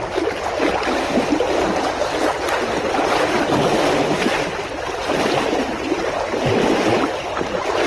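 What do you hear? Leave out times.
Shallow seawater sloshing and splashing around feet wading over slippery submerged rocks, with small waves washing against the rocky shore.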